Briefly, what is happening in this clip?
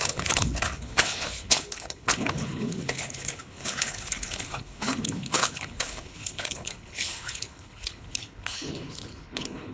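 Crinkling and crackling of sealed foil-laminated plastic snack bags being handled, a fast irregular run of sharp crackles.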